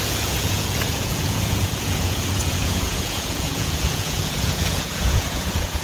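Wind noise on the microphone: a steady rushing rumble.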